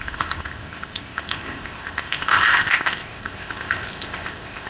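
Crickets trilling steadily at a high pitch. About two and a half seconds in there is a short spell of rustling and clicks, with one sharp click near three seconds.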